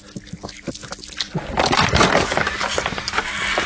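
A few small plastic clicks, then from about one and a half seconds in, water squirting from a squeezed plastic bottle and spattering onto the car's cowl, with crackles from the bottle.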